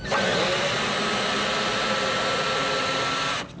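A small motor running steadily with a hissing rush and a faint high whine, cutting in and out abruptly.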